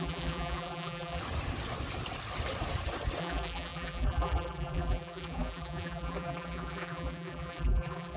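Water trickling and splashing as it is scooped by hand over a wet dog's thick coat in a plastic bath tub. A single low thump near the end.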